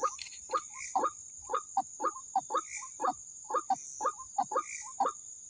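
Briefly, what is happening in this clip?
White-breasted waterhen calling.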